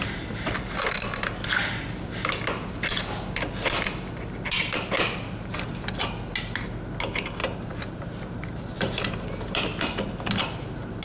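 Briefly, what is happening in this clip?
Irregular light metallic clicks and clinks of a small flat wrench working the collet of a plunge router while a router bit is fitted and tightened.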